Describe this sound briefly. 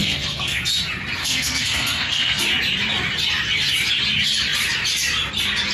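A flock of budgerigars and cockatiels chattering and chirping together in an aviary: a dense, continuous twittering with many overlapping short calls.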